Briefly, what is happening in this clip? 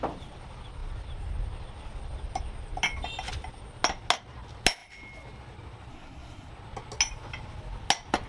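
A few sharp hammer knocks as the axe head is driven onto its wooden handle.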